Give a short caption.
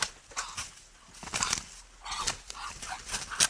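A rooster and a Muscovy drake fighting.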